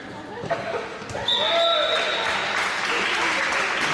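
Handball match in a sports hall: players and spectators shouting, a short shrill whistle blast about one and a half seconds in, then louder crowd shouting and cheering.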